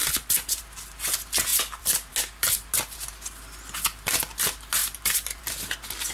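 A deck of oracle cards being shuffled by hand: a quick, irregular run of short slaps and swishes of card against card, thinning briefly about three and a half seconds in. The shuffle comes before a card is drawn for the reading.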